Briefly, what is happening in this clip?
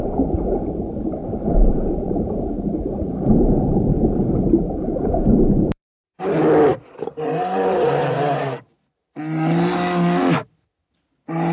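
Honking waterfowl calls.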